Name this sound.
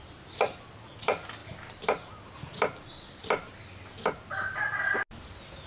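vegetable peeler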